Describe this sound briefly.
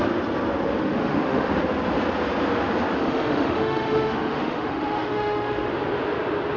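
Boeing 747-8F freighter's four GEnx jet engines on final approach, passing close by.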